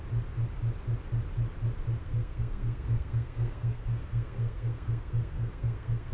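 Brainwave-entrainment beat track: a low hum pulsing on and off evenly about four times a second, over a steady low noise.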